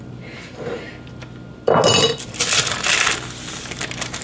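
Metal kitchenware clattering as a metal mesh strainer is set out on a wooden board: a sharp knock about two seconds in, then a second or so of rattling and clinking that dies away.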